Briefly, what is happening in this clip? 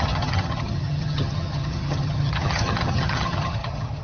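An engine running, its speed repeatedly rising and falling, with a few sharp knocks.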